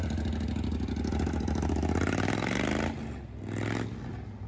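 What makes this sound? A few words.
motorcycle engine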